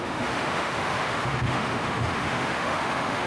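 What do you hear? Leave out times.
Steady rain drumming on a corrugated metal roof and dripping from its edge, with low rumbles of distant thunder now and then.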